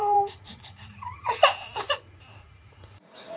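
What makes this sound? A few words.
baby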